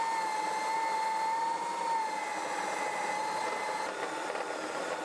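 Electric food processor motor running with a steady whine, churning a thick dough of ground walnuts, sugar, eggs and rum in its bowl.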